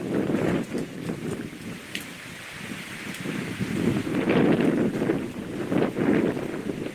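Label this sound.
wind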